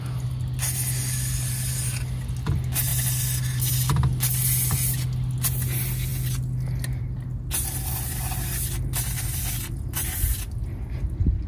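WD-40 aerosol sprayed through its straw into a small brushed electric motor in a series of short hissing bursts, flushing dark grime off the commutator and contacts. A steady low hum runs underneath.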